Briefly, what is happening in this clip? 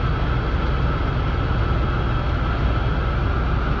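Helicopter in cruise flight heard from inside the cabin: a loud, steady drone of turbine engine and rotor, with a faint steady whine above it.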